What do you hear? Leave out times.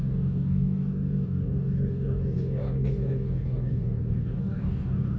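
Nissan Skyline's RB26 straight-six with a large single turbo idling steadily.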